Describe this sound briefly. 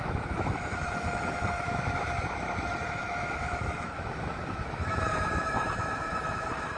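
Electric mountainboard's drive motors whining, the pitch rising and falling with speed, over a steady low rumble of the board rolling.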